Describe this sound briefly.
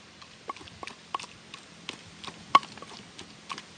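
Wooden pestle knocking and pounding in a clay mortar of wet chili paste.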